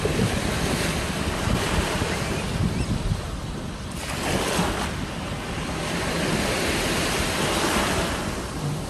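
Small waves washing up and draining back on a sandy shore, swelling loudest about halfway through and again a little later. Wind buffets the microphone underneath.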